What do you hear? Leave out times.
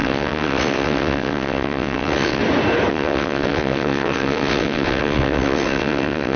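Steady rumble and clatter of a freight train's tank cars rolling past on steel wheels, with a thin, steady squeal from the wheels and now and then a sharp click over the rail joints.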